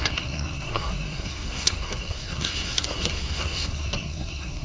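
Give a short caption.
Night insects trilling in a steady, high, slightly pulsing chorus.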